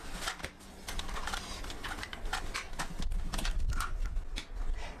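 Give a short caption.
Rustling of a cloth drawstring bag and irregular clicks and knocks of plastic toys being pulled out and set down on a tile floor.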